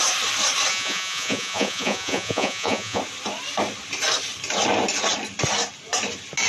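A spoon or spatula stirring and scraping masala paste in a cooking pan, knocking against the pan about three or four times a second. A fading sizzle is heard from the masala frying with water just added, and there is one sharper clack near the end.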